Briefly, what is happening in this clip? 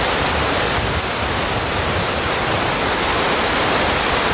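Whitewater rapids rushing steadily.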